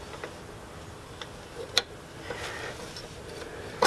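Light metallic ticks and clicks of brake pad hardware being handled, as the pad retaining pin is threaded through an Akebono caliper. A few faint ticks and one sharper click about halfway.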